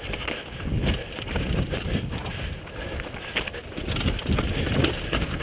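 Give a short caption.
Wind buffeting the action camera's microphone and mountain bike tyres rumbling over dirt and rock on a fast descent, with knocks and rattles from the bike over rough ground.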